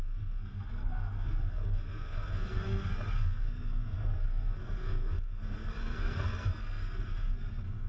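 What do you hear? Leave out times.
A car engine running hard through a slalom course, its revs rising and falling again and again as the driver works through the gears and turns. It is buried under heavy wind rumble on the microphone.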